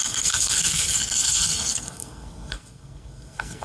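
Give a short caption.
Plastic makeup packaging being handled and opened: scattered clicks and taps of plastic on plastic.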